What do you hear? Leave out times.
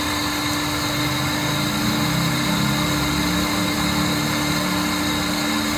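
Peugeot 406 engine idling with its electric radiator cooling fan whirring.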